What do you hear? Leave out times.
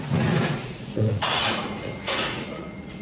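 Small fork scraping and clinking on a plastic plate as a toddler eats, in a run of short, irregular scrapes.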